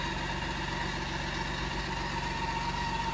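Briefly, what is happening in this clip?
BMW K1600 GTL's inline six-cylinder engine idling steadily: an even low hum with a constant whine above it.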